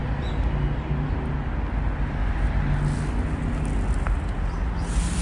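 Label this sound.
traffic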